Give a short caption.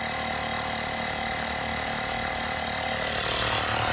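Nissan Leaf's small 12 V emergency tire-inflator compressor running steadily, pumping air into a car tire.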